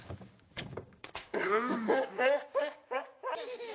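A young girl laughing in several short bursts that rise and fall in pitch, after a brief harsh burst of noise right at the start.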